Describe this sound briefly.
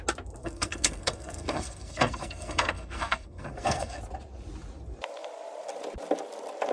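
Rustling, crinkling and tapping as sheets of Kilmat foil-backed sound-deadening mat are handled, peeled and pressed onto a vehicle's bare sheet-metal roof.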